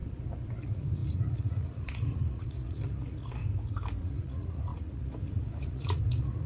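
Close-miked chewing of crispy fried chicken, with sharp crunches and crackles a few times, over a steady low hum.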